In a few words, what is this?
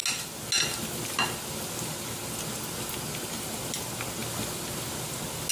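tongs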